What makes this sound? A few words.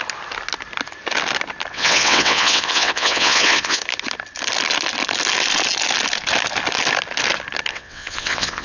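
plastic packet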